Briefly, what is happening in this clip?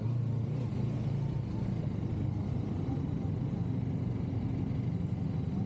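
CFMoto 650NK motorcycle's parallel-twin engine running while riding.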